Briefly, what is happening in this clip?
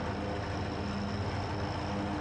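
Airport ramp machinery running steadily beside a parked airliner: a low throbbing engine hum under a constant high-pitched whine.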